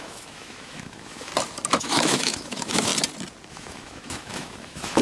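Ice-fishing gear being handled and packed into a plastic sled on snow: irregular rustling and scraping in bursts, busiest from about one and a half to three seconds in, with a short louder knock near the end.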